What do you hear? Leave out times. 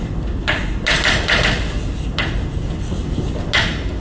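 Chalk writing on a blackboard.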